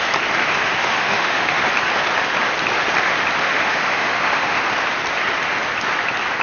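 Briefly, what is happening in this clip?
Congregation applauding.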